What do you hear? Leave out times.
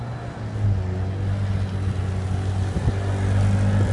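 Four-stroke Troy-Bilt weed eater engine driving an RC Dumas Scarab 38 model boat at speed.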